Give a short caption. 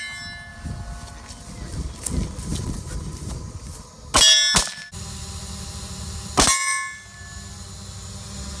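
Rifle shots from an AR-style semi-automatic rifle.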